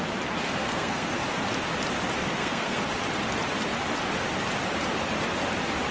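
Steady rain falling on flooded rice paddies and wet grass, an even hiss with no change.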